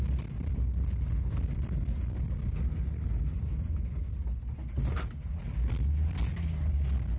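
Car driving over a dirt road, heard from inside the cabin: a steady low rumble of engine and tyres, with a few sharp rattles and knocks from the body over bumps, a couple about five and six and a half seconds in.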